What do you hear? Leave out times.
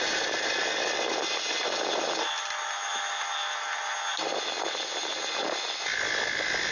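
Metal lathe turning a flywheel blank in speeded-up footage.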